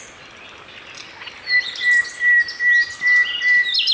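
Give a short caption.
Several songbirds singing.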